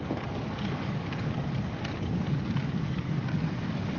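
1925 Avery 45-65 tractor running as it drives past: a steady low rumble with a crackly hiss over it.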